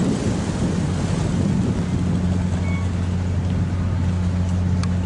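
GVB ferry's engine running at the pier, a steady low hum that grows stronger about two seconds in, with a single short click near the end.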